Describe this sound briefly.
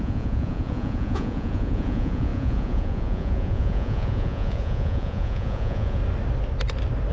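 Street traffic heard from a moving bicycle: a steady low rumble of road and wind noise.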